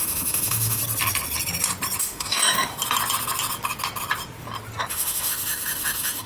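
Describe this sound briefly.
Hand wire brush scrubbing the rusty steel blade of an antique meat cleaver lying on a concrete slab, in fast back-and-forth scratching strokes.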